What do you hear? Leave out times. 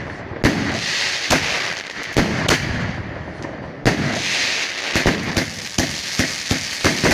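Fireworks going off.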